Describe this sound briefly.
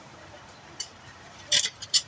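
Metal tines of a hand cultivator scratching through garden soil.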